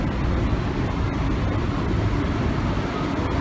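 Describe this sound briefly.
A city route bus driving past close by.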